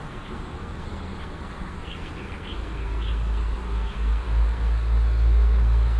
楓港溪, 南迴公路, Shizi Township - Morning next to the highway
Beside the road, stream, in the morning, Traffic sound, Bird call, Morning next to the highway
Binaural recordings, Sony PCM D100+ Soundman OKM II